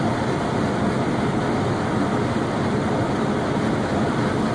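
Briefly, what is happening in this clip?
HVAC indoor air handler's blower running steadily on high speed, a constant even whoosh of air and motor. The system's test readings flag low airflow even at this top blower speed.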